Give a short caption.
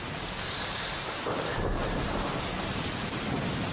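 Steady rain with rolling thunder.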